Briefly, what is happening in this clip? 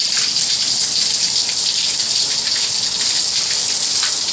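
Car wash water spray hissing steadily, with many small splashes ticking against a surface.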